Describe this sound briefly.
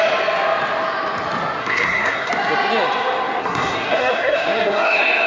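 Sounds of a youth indoor football game in a gym: children's voices calling out indistinctly over the thuds of the ball being kicked and bouncing on the wooden floor, with the echo of a large hall.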